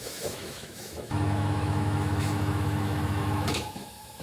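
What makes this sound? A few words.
tyre changer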